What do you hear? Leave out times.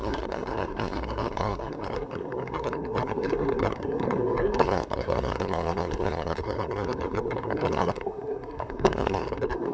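Steady rushing wind noise on a bicycle-mounted camera's microphone as a road bike descends at speed.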